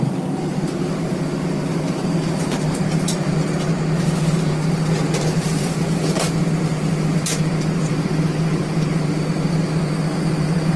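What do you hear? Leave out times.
Steady airliner cabin hum.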